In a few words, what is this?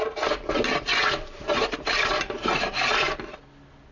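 hand tool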